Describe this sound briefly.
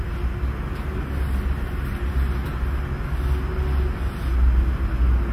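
Low, steady rumbling from a drum kit played without distinct strokes, swelling slowly in loudness.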